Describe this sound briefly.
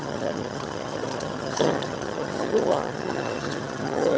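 Steady hum of a vehicle engine idling in a car park.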